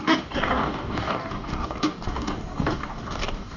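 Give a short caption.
Footsteps knocking on the wooden planks of a suspension footbridge, with clatter from the boards as the deck is walked on.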